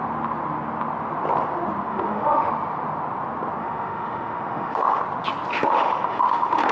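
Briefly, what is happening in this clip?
Outdoor tennis-court ambience between points, with scattered voices.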